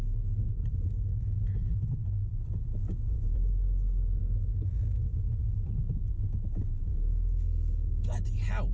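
Steady low rumble of a MINI Cooper S F56 heard from inside the cabin: its 2.0-litre turbocharged four-cylinder engine running, together with drivetrain and road noise.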